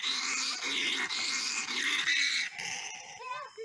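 A loud, harsh, raspy animal cry lasting about three seconds, then faint voices near the end.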